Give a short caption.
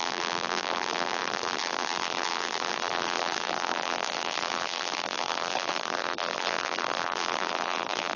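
R160 subway train running past on steel bridge track: a steady loud rumble with rapid clicking of wheels over rail joints.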